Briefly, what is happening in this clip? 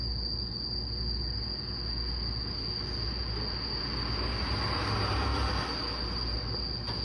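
A cricket trilling steadily in one unbroken high note.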